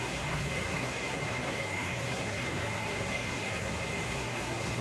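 Steady machine noise: a continuous drone with a low hum and a constant high-pitched whine.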